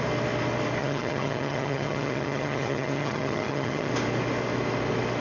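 Jura Impressa F9 espresso machine's pump humming steadily during espresso extraction, with coffee running into the cup; a normal brew cycle on a machine repaired for a brew unit that would not stop at its home and work positions.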